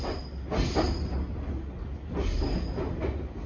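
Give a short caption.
Electric commuter train heard from inside the carriage as it pulls out of a station and picks up speed. A steady running rumble carries wheel clatter over the rail joints and brief high wheel squeals.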